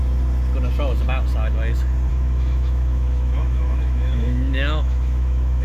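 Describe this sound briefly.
A boat's motor running steadily under way, giving a loud, unchanging deep drone with a hum of steady tones above it.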